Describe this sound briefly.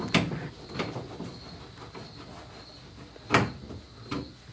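Plastic car interior trim clicking and knocking as a handle-shaped piece is pushed into its clips in the roof above the door. Several separate sharp knocks.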